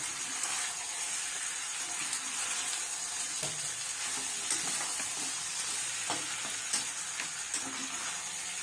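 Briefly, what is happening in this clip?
Sauced macaroni sizzling in a hot kadai while a spatula stirs and tosses it, with frequent sharp clicks and scrapes of the spatula against the pan over a steady hiss.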